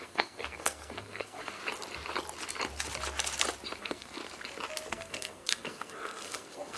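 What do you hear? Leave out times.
A person eating: biting into and chewing a slider sandwich on a soft bun, with many small mouth clicks and crunches throughout.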